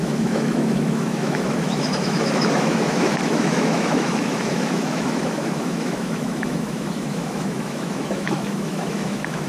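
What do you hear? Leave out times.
Steady wash of lake water and wind around a wading angler, with a faint steady low hum underneath and a few light ticks scattered through it.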